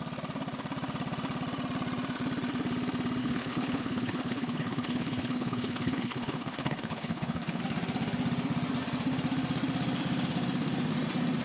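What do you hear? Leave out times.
Briggs & Stratton 5 hp single-cylinder flathead go-kart engine running steadily through an open header pipe on its first test run after a rebuild.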